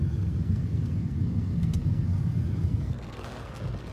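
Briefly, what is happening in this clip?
Low rumble of road and wind noise inside a moving vehicle.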